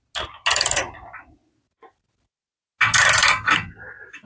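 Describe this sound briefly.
A ratchet and spark plug socket clicking and scraping in irregular bursts as a spark plug is turned into the cylinder head of a Briggs & Stratton OHV engine. The plug turns tight, which the mechanic takes for a cross-threaded plug.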